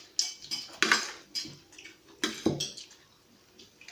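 A spoon clinking and scraping against dinner plates as people eat: a handful of sharp clinks in the first three seconds, the loudest about a second in and just before the three-second mark.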